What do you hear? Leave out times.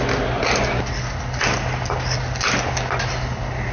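Carving knife whittling a wooden horse blank by hand: irregular short slicing cuts and scraping strokes as shavings come off the wood.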